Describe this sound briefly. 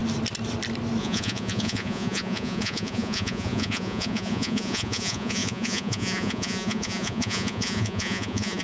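Steady droning hum of an indoor shooting range's ventilation system, holding one pitch.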